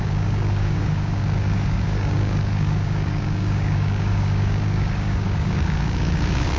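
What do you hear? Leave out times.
Sonex light aircraft's engine and propeller running at low taxi power, heard from the airframe, with the engine speed stepping slightly up or down a few times.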